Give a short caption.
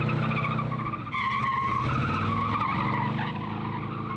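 Slammed 1967 Cadillac doing a burnout and slides: tyres squealing over an engine revved up and down again and again.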